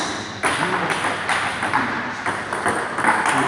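Table tennis balls clicking off bats and table tops during rallies, a quick irregular run of light clicks from more than one table.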